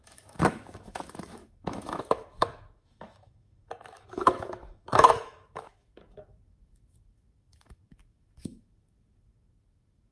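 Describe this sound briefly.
Small plastic bottles and applicators handled and dabbed into glossy slime.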